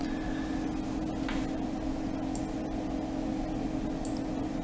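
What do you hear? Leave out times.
Clicks of a computer mouse and keyboard keys as an object is copied and pasted.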